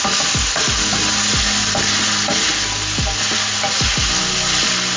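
Diced smoked calabresa sausage sizzling in olive oil in a stainless steel frying pan, stirred with a wooden spoon that scrapes and knocks against the pan now and then.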